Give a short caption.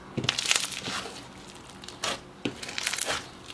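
Crunchy micro foam slime being squeezed, stretched and folded by hand.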